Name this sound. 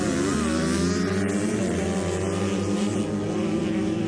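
dirt bike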